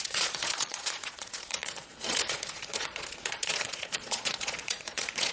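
Loose hole-punched personal-size planner insert sheets rustling as they are handled, separated and laid out in stacks, an irregular run of papery crackles and rustles.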